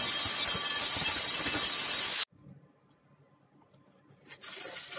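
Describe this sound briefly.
Angle grinder with an abrasive disc grinding on a painted sheet-metal tool chest, sanding down the finish for refinishing. It runs in long loud stretches that cut off abruptly several times.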